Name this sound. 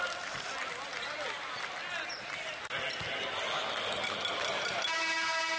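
arena horn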